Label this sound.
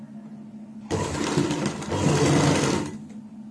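sewing machine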